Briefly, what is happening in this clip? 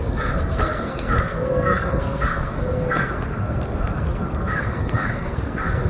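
A bird calling repeatedly.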